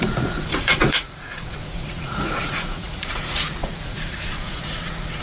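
Fingers brushing and scraping a cardboard scratch-off lottery ticket, with two sharp taps on the card just over half a second in; after that only faint room noise with a few soft ticks.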